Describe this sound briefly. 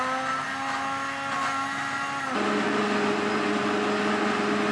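Countertop blender running, blending avocado, banana and ice cubes into a smooth drink.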